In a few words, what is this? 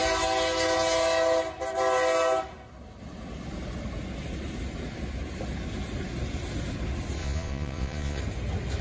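freight train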